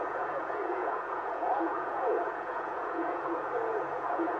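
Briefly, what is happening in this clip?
Yaesu FT-450 transceiver's speaker output on the 27 MHz CB band in upper sideband.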